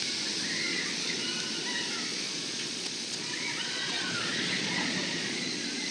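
A Vekoma suspended looping coaster train running along its steel track with a steady rushing noise. Riders' screams rise and fall over it.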